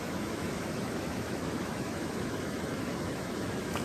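Creek water rushing steadily over and around boulders in a small mountain stream.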